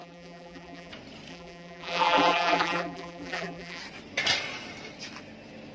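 Steel mould plate carrying a freshly cast concrete panel scraping for about a second as it is slid off the vibrating table onto a handcart frame, then a single ringing metal clink a couple of seconds later.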